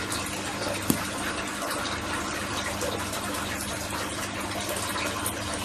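Steady running water with a low hum underneath, and a single click about a second in.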